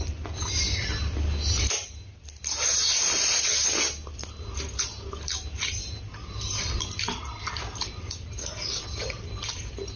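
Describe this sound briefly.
Close-miked eating of fried instant noodles: wet chewing and slurping of noodles off a fork, with small clicks of the metal fork against a ceramic bowl.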